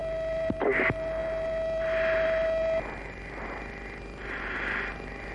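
Mirage 2000 cockpit recording audio: a steady tone that cuts off about three seconds in, a short click near one second, and soft hissing puffs about every two and a half seconds from the pilot breathing through his oxygen mask.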